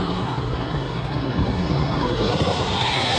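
HO scale MTH GP38-2 model locomotive running on track with its cars: a steady low motor hum with wheels rolling on the rails. The rolling noise grows louder near the end as the train comes closer. The locomotive is running normally, without the surging it is being tested for.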